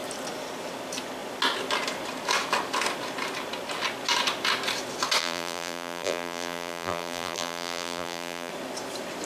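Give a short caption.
Wooden spoon stirring broth and mushrooms in a stainless steel skillet, with scattered knocks and scrapes of the spoon against the pan over a low steady hiss.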